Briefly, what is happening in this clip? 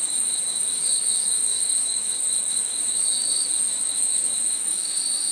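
Night chorus of crickets: a loud, steady, high-pitched trill.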